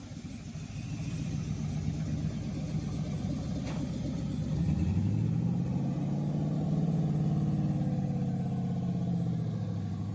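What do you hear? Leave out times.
Engine of a home-built, 3D-printed Lamborghini Aventador replica revving and accelerating, its pitch climbing and dropping again and again.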